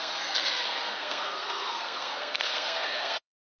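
Ice hockey arena crowd noise: a steady hum of many voices in a large hall during play. The sound cuts out to silence for a moment near the end.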